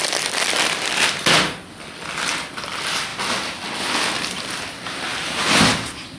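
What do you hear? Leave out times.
Plastic (cellophane) saree packets crinkling and rustling as they are handled and shifted, with several sharp crackles.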